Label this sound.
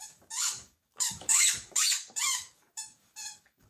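squeaky toy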